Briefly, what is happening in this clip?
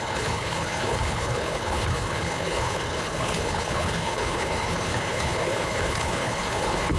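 Electric hand mixer running steadily with its spiral hooks in a plastic bowl, working butter, flour, sugar and cinnamon into streusel crumbs. A few light knocks sound through the steady hum.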